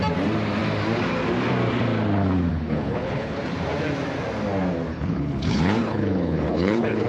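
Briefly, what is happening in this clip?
Classic BMW 2002s with inline-four engines driving off one after another, their engine notes rising and falling over and over as they accelerate and shift gears.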